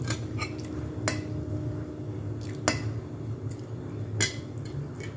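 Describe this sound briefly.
A fork scraping and clinking against a plate while noodles are gathered: a handful of separate sharp clinks at uneven moments.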